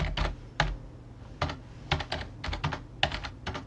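Typing on a computer keyboard: faint, quick runs of key clicks with short pauses between them, as numbers are keyed in.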